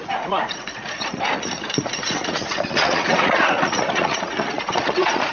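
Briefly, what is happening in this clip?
A team of draft horses in harness moving off.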